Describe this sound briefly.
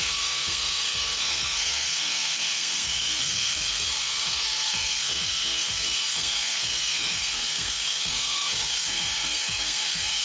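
Electric angle grinder running at full speed with its abrasive disc ground into steel: a steady motor whine under a harsh, continuous grinding hiss. The whine sags briefly a few times as the disc is pressed into the work.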